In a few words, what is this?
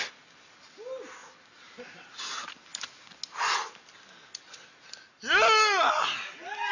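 breathing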